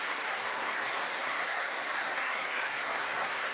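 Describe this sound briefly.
Crowd applauding: dense, even clapping at a steady level.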